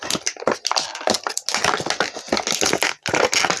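Thin clear plastic packaging crinkling and crackling in quick, irregular clicks as it is handled to get the action figure out.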